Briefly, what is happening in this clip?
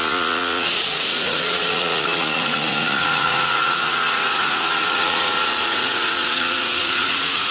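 Bajaj Pulsar 200 NS single-cylinder four-stroke engine at full race pace, heard from the bike itself: the revs climb through the gears and drop back for the corners several times, over a steady rush of wind.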